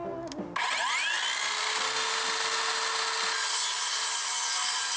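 HiKOKI circular saw spinning up about a second in with a rising whine, then running steadily as it cuts a 47 mm square tanalised timber upright to length at an angle.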